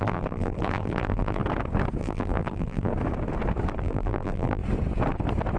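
Wind buffeting the microphone of a camera carried along a road in a moving vehicle: a loud, steady, fluttering rumble with no speech.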